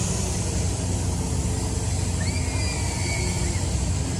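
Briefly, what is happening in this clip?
Steady low hum and rumble of fairground ride machinery running.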